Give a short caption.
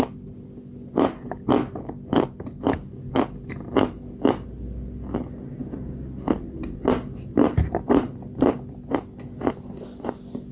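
Close-up chewing and crunching of a white sweet.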